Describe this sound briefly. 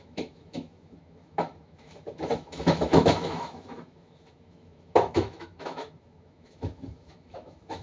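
Food jars, packets and containers knocking and clicking as they are handled, wiped and set back on refrigerator shelves, making an irregular run of light knocks.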